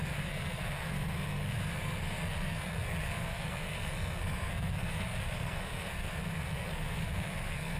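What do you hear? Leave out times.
Car driving on tarmac, heard through a camera mounted on its hood: a steady low rumble of engine and wind with a fainter hiss of road and air noise above it.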